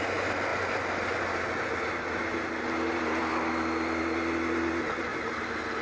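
Kawasaki ZX-12R's inline-four engine running at a steady cruise under a wash of wind and road noise on a bike-mounted microphone; its steady note changes about four and a half seconds in.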